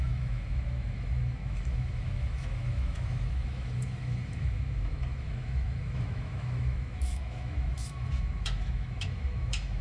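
Steady low rumble of background machinery, with a few light metal clicks and ticks from hand tools working the exhaust manifold fasteners in the second half, coming closer together near the end.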